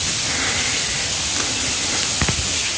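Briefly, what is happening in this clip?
Steady rushing hiss of a waterfall pouring into a creek pool.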